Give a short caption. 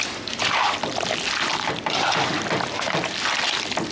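Seasoned meat being stirred in a hot oiled cooking pot.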